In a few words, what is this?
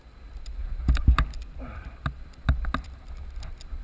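wind noise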